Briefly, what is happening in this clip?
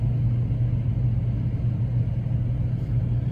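13.5K BTU Dometic rooftop air conditioner running with a steady low hum, its fan alone while the thermostat has the compressor off.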